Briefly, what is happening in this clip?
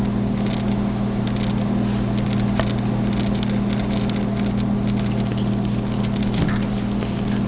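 Claws of a Doberman pinscher puppy and a small scotchipoo clicking and pattering on the floor as they scramble in play.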